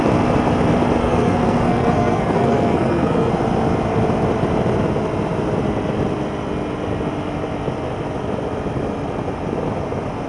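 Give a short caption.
2006 Ducati Paul Smart 1000 LE's air-cooled L-twin engine running hard at high speed, mixed with wind and road noise. Its pitch holds steady.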